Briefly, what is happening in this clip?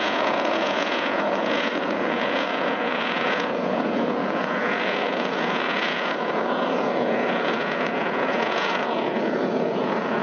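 Eurofighter Typhoon's twin EJ200 turbofan engines in afterburner, a steady, loud jet roar from the aircraft overhead.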